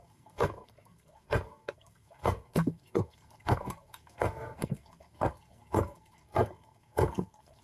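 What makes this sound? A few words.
knife chopping wood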